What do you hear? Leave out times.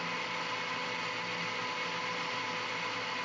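Homemade CNC mini lathe running a turning program with no cutting tool or workpiece: its stepper motors whine steadily as they drive the carriage and cross slide along their lead screws.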